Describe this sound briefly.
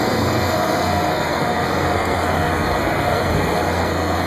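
A boom crane truck's engine running steadily while the crane hoists a packaged rooftop air-conditioning unit, with a faint steady whine running through it.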